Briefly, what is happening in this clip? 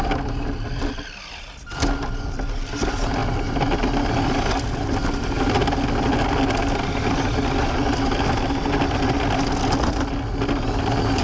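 Radio-controlled scale truck driving on pavement: a steady whine from its electric motor and gears, with tyre and rolling noise.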